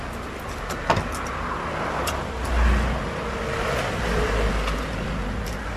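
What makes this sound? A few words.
rumble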